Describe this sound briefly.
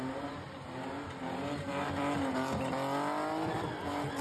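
BMW E30 spinning: its engine held at high revs while the rear tyres spin and squeal.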